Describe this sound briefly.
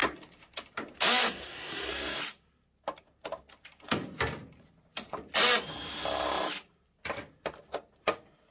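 Cordless DeWalt drill backing out the bolts that hold a front-load washer's direct-drive motor stator. It runs in several short bursts, its pitch rising and falling within a burst.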